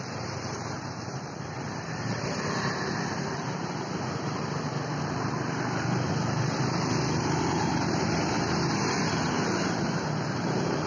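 Street traffic noise: motorcycle and car engines running close by, growing steadily louder toward the end as motorbikes ride just ahead.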